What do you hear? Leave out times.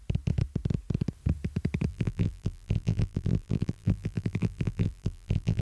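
Playing cards being dropped one at a time onto a growing pile on a wooden table.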